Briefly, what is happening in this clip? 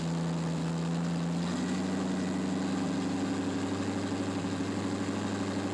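Boat's inboard/outboard sterndrive engine running on a garden-hose water supply, exhausting through the drive.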